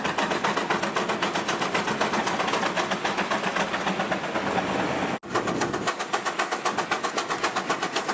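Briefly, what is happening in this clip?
Steam traction engine running with a rapid, even exhaust chuff.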